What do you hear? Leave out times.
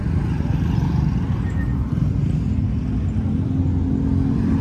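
Street traffic: motor vehicle engines running steadily.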